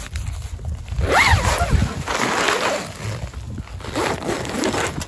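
Tent door zipper being pulled open, a rasping run in two long pulls, the second about four seconds in.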